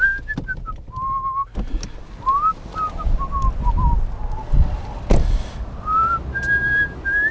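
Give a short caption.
A person whistling a tune in short notes that rise and fall, over a low background rumble with a few knocks. The whistling breaks off abruptly a few times.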